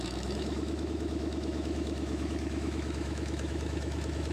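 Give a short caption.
Freshly rebuilt Lincoln 368 Y-block V8 running steadily on an engine run stand, still short of operating temperature.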